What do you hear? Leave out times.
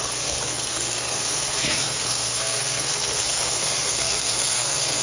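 Chicken tenders frying in hot oil in a pan.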